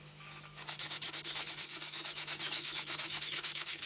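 P120 sandpaper rubbed by hand over the painted steel head of a tomahawk, starting about a second in, in rapid, even back-and-forth scratching strokes, several a second. The paper is stripping the black paint off the steel.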